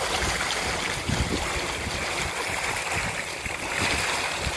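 Wind buffeting the microphone over the steady rush of water in the wake of an electric-drive cabin cruiser under way. No engine note is heard.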